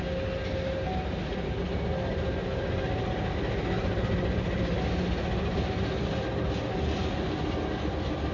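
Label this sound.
locomotive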